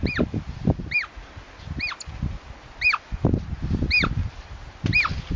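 Hoary marmot whistling, six short high whistles about a second apart, each rising then dropping steeply in pitch. Low rumbling noise runs underneath and between the whistles.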